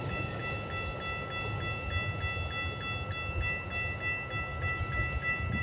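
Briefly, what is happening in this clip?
Railroad crossing warning bell ringing faintly in a steady, quick repeat while the crossing gates rise after a train has passed.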